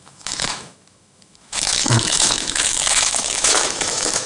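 Foil wrapper of a Prizm UFC trading-card pack crinkling as it is torn open, starting about one and a half seconds in after a short rustle.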